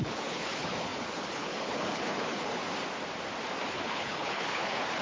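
Sea surf surging and breaking against rocky cliffs, a steady loud rushing hiss. A brief low rumble of wind on the microphone in the first moment.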